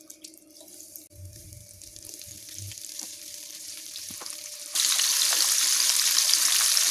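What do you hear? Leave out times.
Egg-and-flour-coated paneer fingers deep-frying in hot oil.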